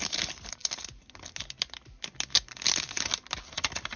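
Clear plastic bag crinkling as it is opened and puffy stickers are pulled out of it, in two spells of crackly rustling, the second about two and a half seconds in.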